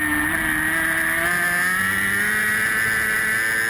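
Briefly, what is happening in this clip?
Racing superbike's engine heard onboard at high revs. Its pitch climbs steadily under acceleration and sweeps down into slower corners.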